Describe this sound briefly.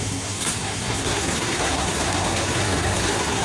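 Computer-controlled industrial pattern sewing machine running, stitching fabric polishing-wheel discs held in a template clamp: a steady mechanical hum.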